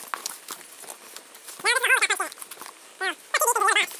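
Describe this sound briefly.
Packing tape being ripped off a cardboard shipping box in several short, screechy pulls, among scraping and knocking of the cardboard as the box is opened.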